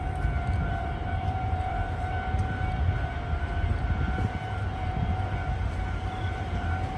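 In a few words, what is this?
traffic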